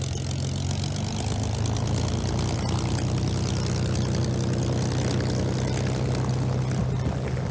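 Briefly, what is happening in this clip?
Rolls-Royce Merlin 500 V12 engine of a Messerschmitt Bf 109 G-12 running at idle with a steady low drone.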